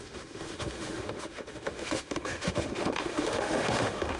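Cardboard toy box being handled and opened: rustling and scraping of cardboard and plastic packaging, with a sharp click about one and a half seconds in and another near the end.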